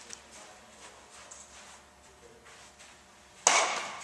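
A baseball smacking into a leather glove once, sharp and loud, about three and a half seconds in, with a short echo from the large indoor room.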